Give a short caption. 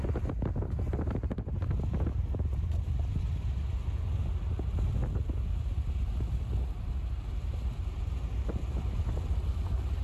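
Car driving on a wet highway: a steady, loud rumble of tyre and wind noise, heaviest in the low end, with no change in pace.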